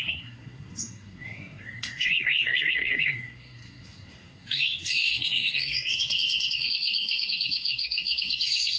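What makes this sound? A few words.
songbird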